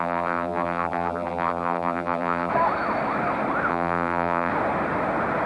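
An emergency vehicle's siren in a fast up-and-down wail, about two cycles a second, fading out about three and a half seconds in, over steady background noise.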